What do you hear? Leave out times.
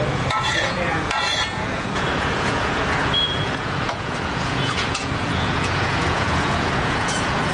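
Steady street ambience of traffic noise and indistinct voices, with scattered clinks and scrapes of a metal spatula on a large tawa griddle.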